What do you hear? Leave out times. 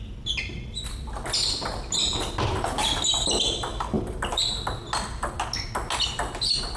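Scattered sharp clicks of celluloid-type table tennis balls striking bats and tables, with people's voices in between.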